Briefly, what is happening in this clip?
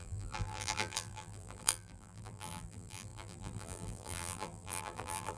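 A socket ratchet clicking in short runs as it tightens the 16 mm bolts holding a steel side armor bar to the Bronco.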